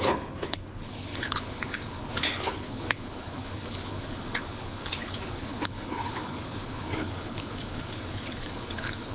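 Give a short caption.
Eggs cracked one after another against a stainless steel bowl and emptied into it, giving small sharp taps of shell on metal and wet plops, over a steady low background hum.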